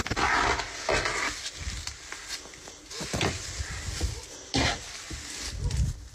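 Hand trowel stirring and scraping thick plaster mortar in a galvanized metal tub: irregular wet scrapes and soft thuds, with one sharp knock about four and a half seconds in.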